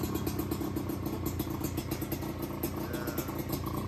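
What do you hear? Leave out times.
Kawasaki Ninja two-stroke single-cylinder engine in a Husqvarna-replica dirt bike, running steadily at idle with a fast, even pulse from its expansion-chamber exhaust.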